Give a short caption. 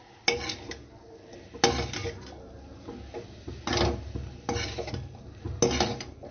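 Perforated steel spatula scraping and tossing potatoes, peas and spinach in a steel kadhai, mixing in the spice powder.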